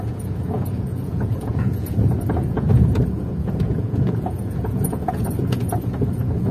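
Car cabin noise while driving slowly over a rough, unpaved sandy street: a steady low engine and tyre rumble with frequent light clicks and rattles from the bumpy surface.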